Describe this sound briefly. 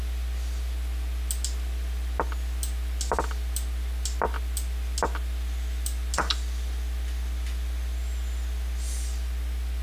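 Computer mouse button clicking.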